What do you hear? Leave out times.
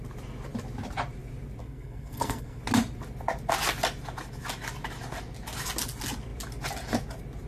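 Cardboard boxes of 2019 Bowman Sterling trading cards being handled: the mini boxes are taken out and stacked on a table. Irregular knocks and taps throughout.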